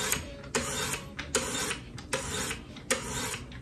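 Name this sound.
knife sharpening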